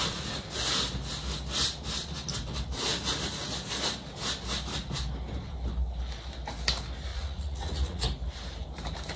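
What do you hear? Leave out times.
A sponge dabbing acrylic paint onto a stretched canvas.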